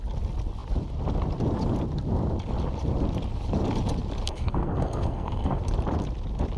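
Wind buffeting the microphone over the rumble of a downhill mountain bike rolling fast down a rough dirt trail, with many short rattles and knocks from the bike and tyres hitting bumps.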